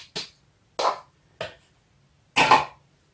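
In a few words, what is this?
fork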